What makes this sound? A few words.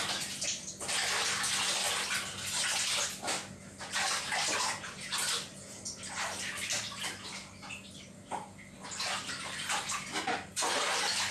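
water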